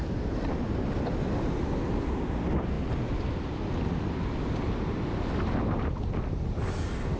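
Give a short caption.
Strong wind buffeting the microphone over the steady wash of heavy surf breaking across rocks.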